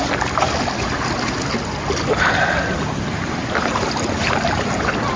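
Steady rush and lapping of a fast river current around a wading angler, with a few faint clicks.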